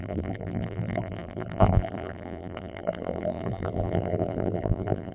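Scuba regulator exhaust bubbles burbling and crackling, heard muffled underwater as a diver breathes out, with a louder gush of bubbles about two seconds in.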